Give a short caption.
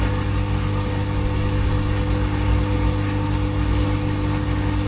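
Haier I-Pro Series 7 (HW80-B14979) front-loading washing machine in its wash cycle: a steady motor hum with laundry and water sloshing in the drum.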